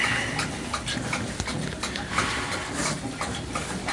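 Two young piglets rooting in straw bedding and dirt: soft grunts amid irregular rustling and crackling of straw.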